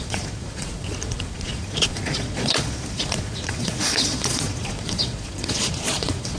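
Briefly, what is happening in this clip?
A dog gnawing a bone, with irregular crunches and cracks as its teeth work the bone.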